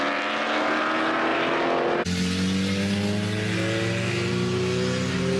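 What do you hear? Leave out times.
Car engines revving and accelerating hard, the engine note climbing in pitch and dropping back between runs.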